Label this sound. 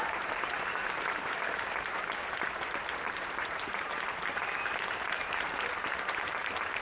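applause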